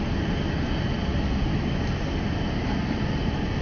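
Steady low rumbling background noise with no clear source, with a faint snip of haircutting scissors about two seconds in.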